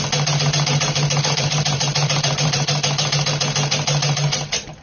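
Usha sewing machine running at a steady pace, clicking about nine times a second over a low hum, then stopping about four and a half seconds in. It is running smoothly after thread caught in the mechanism was cleared and the machine was oiled.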